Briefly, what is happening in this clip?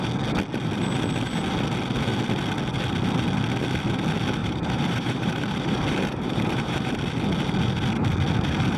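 Steady rush of wind buffeting the microphone of a camera on a moving bicycle, mixed with road and traffic noise, with no pauses.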